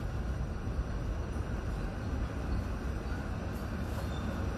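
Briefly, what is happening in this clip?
R68A subway car running on the rails, a steady rumble of wheels and car with a few single clicks from the track.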